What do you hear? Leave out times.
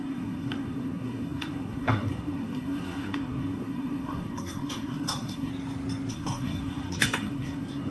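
Near quiet: a steady low hum under scattered faint ticks and taps as a stylus is worked through paint floating in a plastic marbling tray.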